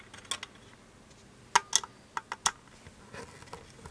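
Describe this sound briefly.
Screwdriver working the screws out of a removable drive case's end cap.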